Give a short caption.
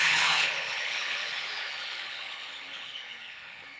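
Angle grinder working the steel stair railing: it bites into the metal in loud stretches and runs free with a steady whine between them.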